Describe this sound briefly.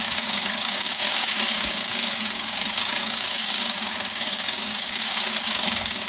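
Bicycle drivetrain spinning on a workstand: a freshly lubricated chain running over Shimano Dura-Ace chainrings, rear sprockets and derailleur pulleys, a steady fast ticking whirr.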